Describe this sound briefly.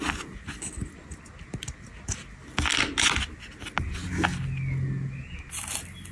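Small clicks, taps and scrapes of a soldering iron tip and fingers handling a tiny circuit board on a workbench.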